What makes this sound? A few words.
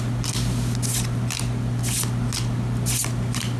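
trading cards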